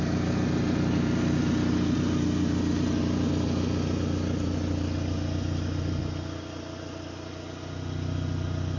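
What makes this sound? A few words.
truck engine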